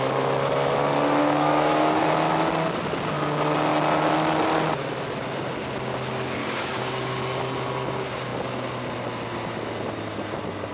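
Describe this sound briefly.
Suzuki GSX-R 1000 inline-four motorcycle engine heard from the rider's position.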